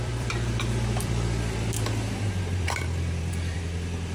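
A steady low machine hum that steps down in pitch about halfway through, with several short sharp metallic clicks from the electric hub motor's cover and stator being handled.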